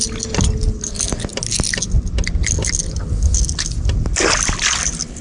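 Small clicks and scrapes of a lure's treble hooks as hands work them free of a speckled trout's mouth, over a low rumble and a faint steady hum. A brief rush of noise about four and a half seconds in.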